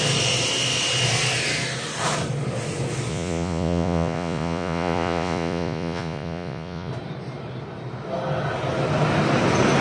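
Steady rumble and hiss of background vehicle traffic, dipping about two seconds in and again a little later, then swelling near the end.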